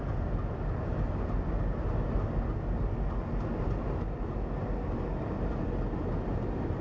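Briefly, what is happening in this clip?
Four Indian Railways diesel locomotives, WDM3D and WDG3A units of ALCO design coupled together and running light with no train, passing at close range: a loud, steady diesel engine drone mixed with the rumble and clatter of wheels on the track.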